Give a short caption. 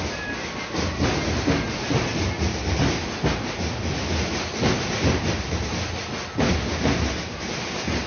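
Lorry diesel engines rumbling close by, with irregular clattering knocks over a steady low drone.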